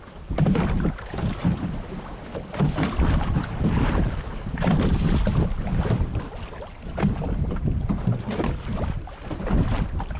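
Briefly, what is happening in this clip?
Wind buffeting the microphone over waves slapping against a small fishing boat's hull, in uneven gusts with scattered knocks.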